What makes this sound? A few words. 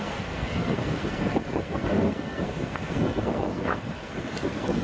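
traffic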